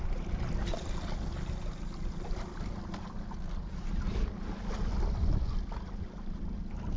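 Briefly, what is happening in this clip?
Boat engine running steadily with wind buffeting the microphone and water washing against the hull.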